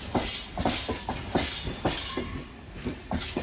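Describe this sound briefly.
MMTS electric suburban train passing close by, its wheels clattering rapidly over the rail joints, with a steady low hum underneath.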